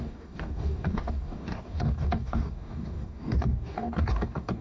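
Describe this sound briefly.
Black plastic center console trim of a Jeep Wrangler TJ being handled and worked down over the shifter and transfer-case levers: scattered plastic knocks, clicks and scrapes.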